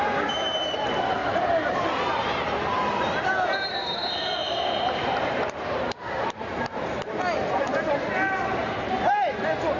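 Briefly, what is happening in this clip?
Many voices of spectators and coaches shouting and talking over one another throughout, with no single clear speaker.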